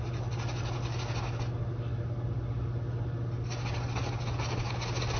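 Paintbrush bristles scratching across a stretched canvas in two spells of strokes, about a second long and then two seconds long, laying on acrylic paint. A steady low hum runs underneath.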